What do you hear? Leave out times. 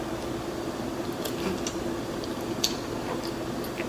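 Close-up mouth sounds of biting into and chewing a shrimp har gow dumpling: soft wet clicks and smacks scattered throughout, over a steady low hum.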